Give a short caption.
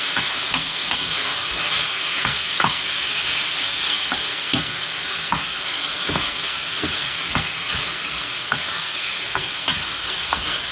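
Diced chicken breast sizzling as it sears in hot oil in a nonstick frying pan, stirred with a wooden spatula that taps and scrapes against the pan at irregular moments over the steady sizzle.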